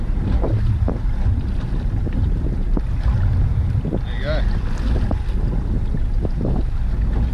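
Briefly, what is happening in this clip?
Wind buffeting the microphone aboard a small boat at sea: a steady low rumble, with a few light clicks scattered through it.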